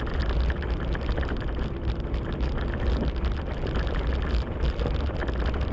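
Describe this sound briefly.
Wind buffeting the microphone of a camera carried on a moving ride along a trail: a steady, loud low rumble with a rushing noise over it.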